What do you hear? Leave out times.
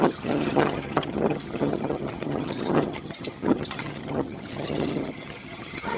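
Jeep Wrangler Rubicon's engine running at low speed as it crawls over rock ledges, with indistinct voices now and then.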